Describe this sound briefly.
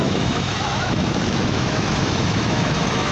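Farm tractor engines running as a line of tractors idles and drives along a road, a continuous loud engine rumble with people's voices mixed in.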